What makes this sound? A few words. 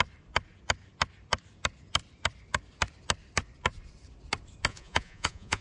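knife chopping wood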